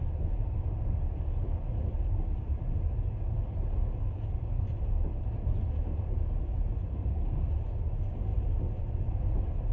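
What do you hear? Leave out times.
Steady low rumble of a passenger train running at speed, heard from inside the carriage.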